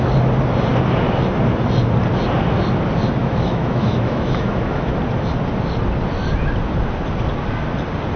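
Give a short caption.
Boat engines running on the water, with splashing water and wind rushing on the microphone.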